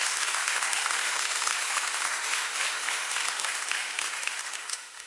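Audience applauding in a large hall, dense clapping that dies away about four and a half seconds in.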